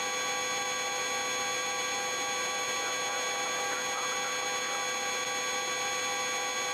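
Eurocopter EC135 helicopter's cabin noise during the final descent to landing, heard through the intercom audio feed as a steady, unchanging hum with several high, steady tones over it.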